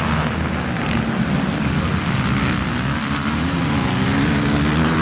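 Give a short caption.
Dirt bike engines revving up and down under racing load, the pitch rising and falling again and again through gear changes and throttle on and off for corners.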